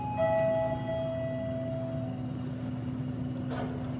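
Toshiba lift's two-note chime: a high note, then a lower note about half a second later, ringing out and fading over about two seconds. A steady low hum runs under it, and there is a short clatter near the end.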